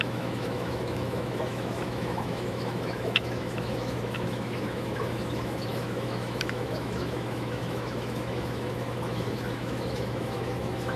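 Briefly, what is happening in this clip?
Aquarium filter running: a steady low hum with water trickling and splashing, and a few sharp drip-like ticks scattered through.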